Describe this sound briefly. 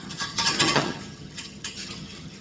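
Replacement exhaust pipe with a flex section being maneuvered into place under a car: scattered light metallic clinks, knocks and scrapes as the pipe bumps against the underbody and brackets, over a steady low hum.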